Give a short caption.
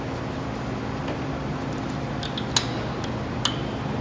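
Pliers clicking against the steel tuning pins and bass string wire of an antique Erard piano as the old strings are worked off: a handful of sharp, widely spaced metallic clicks, a few with a brief high ring, over a steady low hum.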